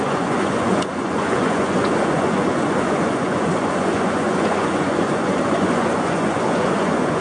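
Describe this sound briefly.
River rapids: a steady, even rush of water tumbling over and around rocks.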